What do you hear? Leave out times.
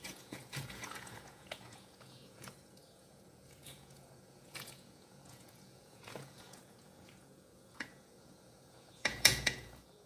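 A ladle moving through a pot of curry.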